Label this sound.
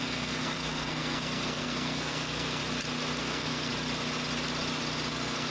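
motor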